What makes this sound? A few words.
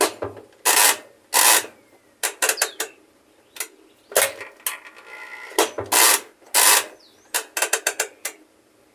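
washing machine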